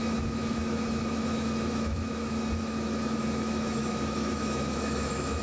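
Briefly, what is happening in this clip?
The Embraer 145's rear-mounted Rolls-Royce AE 3007 turbofans running, heard from inside the cabin as a loud, steady whine over a low rumble.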